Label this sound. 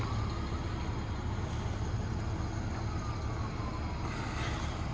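truck engine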